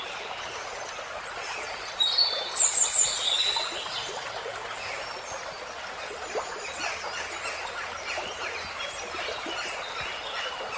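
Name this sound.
birds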